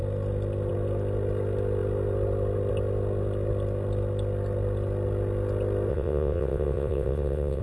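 Steady electric hum of the tank's pump, a strong low drone with higher overtones, heard from underwater in the fish tank, with faint scattered ticks.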